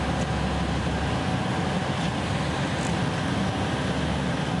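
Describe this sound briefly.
Steady cabin noise of an Embraer E-190 in its climb after takeoff, heard from inside the passenger cabin: the even hum of its GE CF34-10E turbofan engines, heaviest in the low range.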